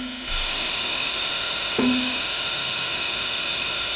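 Toyota LandCruiser 200 Series ABS actuator running its electric pump and valves in the Techstream air-bleed routine: a steady motor buzz with a click as it starts and another about two seconds in.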